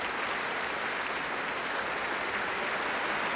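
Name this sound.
audience applause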